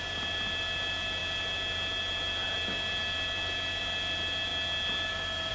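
A steady hum made of several constant high tones over a faint hiss, unchanging throughout.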